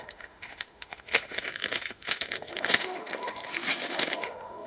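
Small metal screws and driver bits clinking and rattling inside a clear plastic bag as it is handled, with irregular clicks and crinkling of the plastic.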